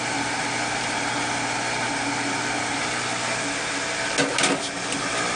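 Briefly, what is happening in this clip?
Steady hum of a hot air rework station's blower running.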